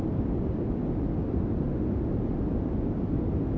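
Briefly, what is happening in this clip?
Steady low rumbling noise, even and unchanging throughout: an added calming ambient sound track.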